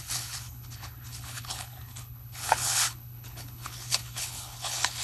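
Paper tags and pages of a handmade junk journal rustling softly as they are lifted and turned by hand, with a light tap about two and a half seconds in. A steady low hum runs underneath.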